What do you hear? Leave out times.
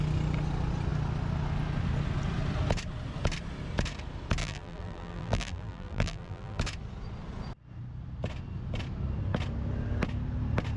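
A cleaver chopping grilled meat on a chopping block.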